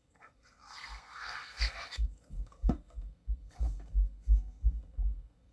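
Hands gluing and pressing paper circles together: a soft rustle of paper about half a second in, then a run of light taps and thumps as the card pieces are handled and pressed down onto the craft mat.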